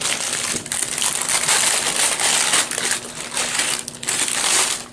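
Paper takeout bag crinkling and rustling as it is handled, in irregular bursts that stop near the end.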